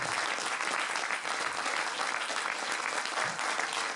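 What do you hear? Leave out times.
Theatre audience applauding steadily with many hands clapping at once.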